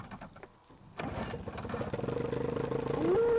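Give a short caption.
A 15 hp Evinrude two-stroke outboard is pull-started by hand: about ten short cranking pulls of the recoil starter come in three bunches, with pauses between them.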